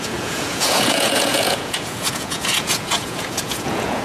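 Hand tools and parts being handled: a rustling scrape about a second in, then scattered light clicks and knocks.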